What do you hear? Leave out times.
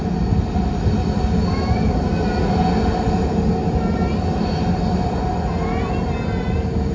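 Jet airliner engines running steadily, a whine of held tones over a low rumble.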